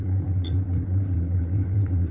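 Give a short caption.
A cat eating hard-boiled egg off a plate.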